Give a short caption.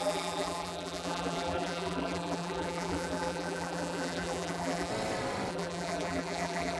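Fishing drone's propellers whining in flight as it carries the line out, the pitch shifting as it goes; the sound changes abruptly a few times.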